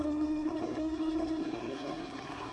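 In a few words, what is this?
electric motor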